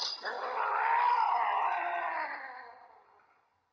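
A sudden hit, then a monstrous bird-like demon's long cry that wavers in pitch and fades out over about three seconds. The feathers scattering afterwards suggest it is the creature's death cry as it is cut down by the sword.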